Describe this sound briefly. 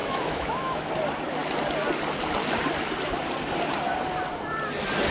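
Steady wash of Black Sea surf and wind on a beach, with faint scattered voices.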